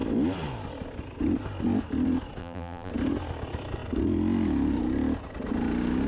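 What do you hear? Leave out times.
Dirt bike engine revving up and dropping back over and over while riding a tight trail, with the pitch climbing and falling through the gears.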